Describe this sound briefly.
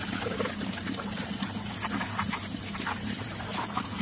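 Pressure washer running: a steady low hum from its motor and pump under the hiss and spatter of the high-pressure water jet hitting the truck's body and the ground.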